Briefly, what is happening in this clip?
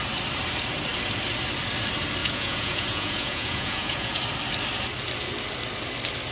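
Diced potatoes, onions and bell peppers sizzling and crackling in a nonstick frying pan.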